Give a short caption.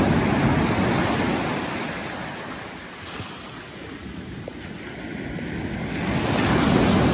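Small waves breaking and washing up a sandy beach close to the microphone.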